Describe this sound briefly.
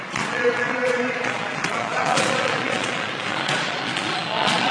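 Basketballs bouncing on a hardwood gym floor during a pickup game: repeated dribbles and thuds throughout, mixed with players' indistinct shouts and calls.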